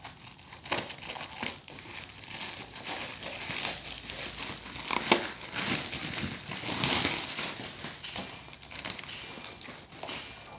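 Plastic packaging wrap crinkling and rustling as hands pull and crumple it off a motorcycle front fender, in irregular crackles that die down near the end.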